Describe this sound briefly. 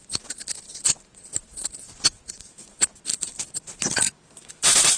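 Metal pick scraping and tapping in a phone's bottom speaker grille holes, prying out packed lint and dirt: irregular short scratches and clicks.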